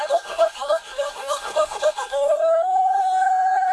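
A high-pitched voice-like call: a quick run of short yelping notes, about four a second, then about two seconds in one long held howl that swells slightly in pitch and falls away near the end.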